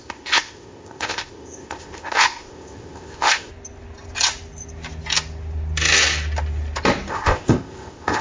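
Irregular clicks and knocks of a plastic instrument cluster being handled on a workbench, with small screws being set down, plus a short sliding, humming noise about five and a half seconds in.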